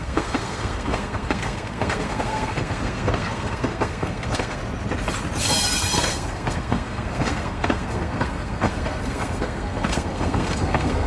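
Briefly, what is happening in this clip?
Passenger excursion train rolling past, its wheels clicking irregularly over rail joints over a steady low rumble.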